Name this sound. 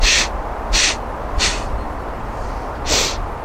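breathing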